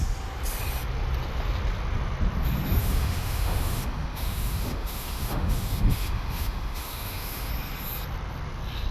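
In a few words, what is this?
spray can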